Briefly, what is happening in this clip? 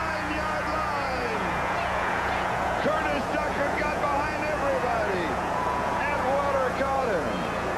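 Stadium crowd noise from a football broadcast: a steady wash of crowd sound.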